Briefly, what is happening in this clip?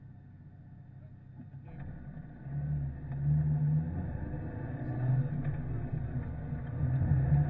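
Peugeot 106 rally car's engine heard from inside the cabin.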